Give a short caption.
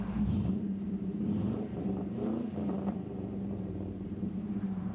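Fuel-injected LS V8 in a custom 1959 GMC 100 pickup, running and driving.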